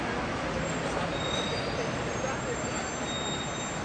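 Busy city street noise: steady traffic and the voices of passers-by, with thin high squealing tones coming and going through the middle, such as vehicle brakes make.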